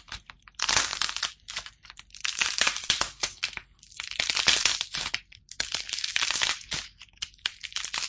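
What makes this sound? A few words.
clay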